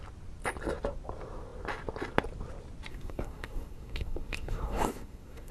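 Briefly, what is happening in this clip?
A person biting and chewing mutton curry eaten by hand, pulling meat off the bone: irregular wet smacks and clicks of chewing.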